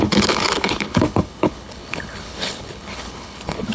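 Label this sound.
cat scratching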